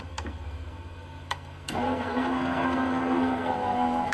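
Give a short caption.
Couture Creations Go Power and Emboss electric die-cutting machine. A few clicks as the plate is fed in.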